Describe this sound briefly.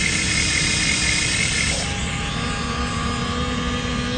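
Small electric motors of a Huina RC excavator whining as it digs, over a steady higher whine. Lower motor tones switch on and off several times and change pitch as different movements are driven.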